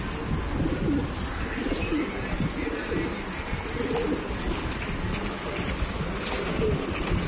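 Pigeons cooing faintly over a steady outdoor background hiss.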